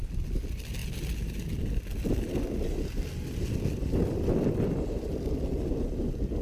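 Engine of a comp safari off-road race vehicle running hard as it crosses the field at a distance, growing louder midway, mixed with wind buffeting the microphone.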